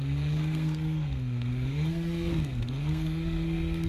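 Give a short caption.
Super Tigre G51 single-cylinder two-stroke glow engine on an RC model plane running at high revs.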